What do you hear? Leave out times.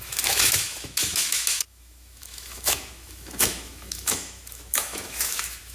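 Hands squishing, stretching and folding slime mixed with foam beads and sequins in a glass dish: a continuous run of crackles, sticky pops and clicks.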